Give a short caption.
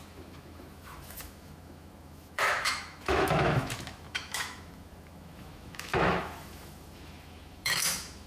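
Irregular plastic knocks, clicks and scrapes from handling a white plastic bathroom scale on a wooden table, its battery compartment opened and batteries handled.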